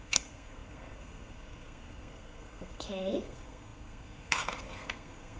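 Metal squeeze-handle ice cream scoop working against a ceramic bowl: one sharp click about half a second in, and a short run of clicks a little past the middle as a scoop of ice cream is released.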